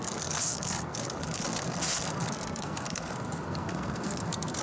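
Foil Takis chip bag crinkling and rustling as a hand digs into it, loudest about half a second and two seconds in, over the steady drone of road noise inside a moving car.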